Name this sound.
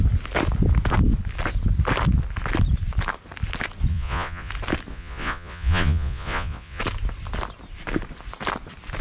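footsteps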